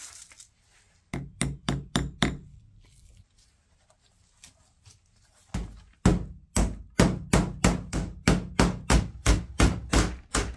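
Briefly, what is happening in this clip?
Small hammer tapping tacks through a fabric lining into the rim of a wicker pram body.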